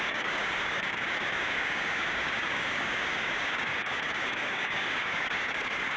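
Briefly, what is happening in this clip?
Heavy hail falling hard, a loud, steady, dense hiss of countless hailstones striking with no let-up.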